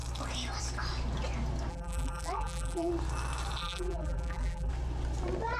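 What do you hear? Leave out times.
A child's voice in the background in short, high, gliding calls, over a steady low hum.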